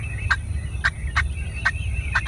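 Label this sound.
turkey yelp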